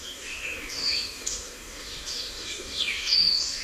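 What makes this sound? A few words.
bird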